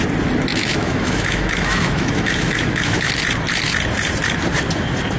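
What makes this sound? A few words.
street ambience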